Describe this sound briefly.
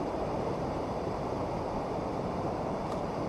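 Floodwater rushing in a swollen river.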